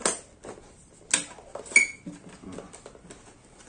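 Cardboard box of an action camera being handled and opened by hand: a few sharp clicks and taps, the loudest about two seconds in with a short ringing clink.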